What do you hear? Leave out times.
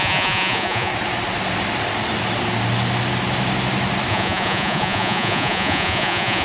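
Fire truck diesel engines running in city traffic.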